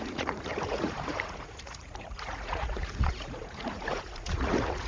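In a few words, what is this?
kayak paddling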